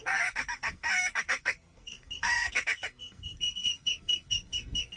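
Duck calls being worked at incoming ducks: a duck whistle giving rapid short high peeps, about four a second, broken three times by raspy quacking runs on a reed duck call.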